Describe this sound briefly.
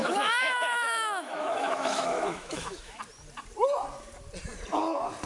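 Loud, drawn-out wordless yelling from men in a mock sword-and-axe fight, the pitch held and sliding up and down, with crowd voices behind.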